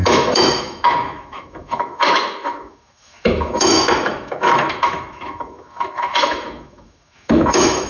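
A wrench working the oil drain plug loose on a 1978 John Deere 316 garden tractor: a run of sharp metallic clicks and clinks, a few a second, with short pauses about two and a half seconds in and near the end.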